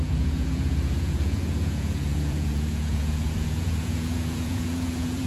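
Low, steady hum of a distant engine over a faint hiss, its pitch drifting slowly upward and fading a little.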